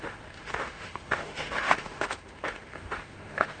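Footsteps on a loose gravel path, about two steps a second.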